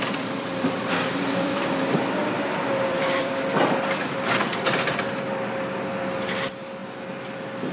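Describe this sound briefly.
Hay compression and bale-strapping machinery running: a steady whine under irregular clanks and knocks.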